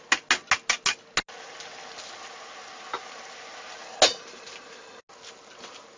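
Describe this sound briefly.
Chicken wings sizzling in hot oil in a steel wok.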